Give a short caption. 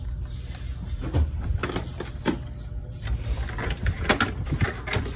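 Irregular plastic clicks and knocks from an Epson L6270 all-in-one printer being handled: its scanner lid and automatic document feeder are closed and pages are loaded into the feeder. A steady low hum runs underneath.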